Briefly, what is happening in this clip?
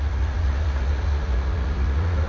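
Open-top buggy under way: a steady low rumble of engine, wind and road noise.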